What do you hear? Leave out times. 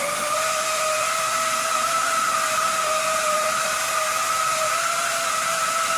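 Pneumatic air motor of a split-frame clamshell pipe cutting and beveling machine running steadily while its tool bit cold cuts a 20-inch steel pipe.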